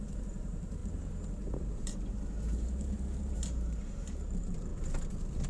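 Off-road 4x4's engine pulling at low revs, a steady low rumble heard from inside the cab while driving over a rough dirt track. There are a few sharp knocks and rattles as the vehicle bumps along, at about one and a half, three and a half and four and a half seconds in.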